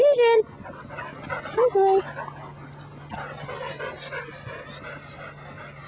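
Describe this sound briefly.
A Border Collie barking.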